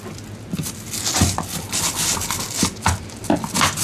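Plastic housing of a Black & Decker Mouse detail sander being taken apart with a screwdriver: irregular clicks, scrapes and knocks of plastic and metal after about a second of near quiet.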